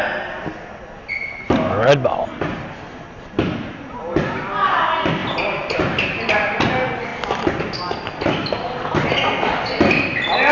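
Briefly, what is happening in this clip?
A basketball bouncing on a hardwood gym floor, a run of sharp knocks through the echoing hall, with players' and spectators' voices in the background.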